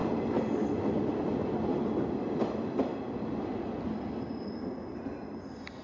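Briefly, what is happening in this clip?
A 115-series electric multiple unit pulling into a station: the rumble of its wheels on the rails with scattered clicks, loud as the cars pass close by and easing off as the train slows to a stop.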